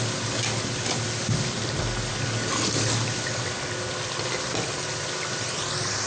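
Tomato and red-chilli masala sizzling in ghee in a metal pot, a splash of water just added so the chilli powder fries through. A ladle stirring it knocks against the pot a few times.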